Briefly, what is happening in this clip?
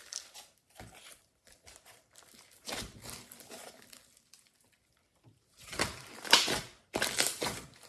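Hands squeezing, stretching and poking a thick slime mixed with clay, giving irregular crackling, squishing sounds, with two brief pauses.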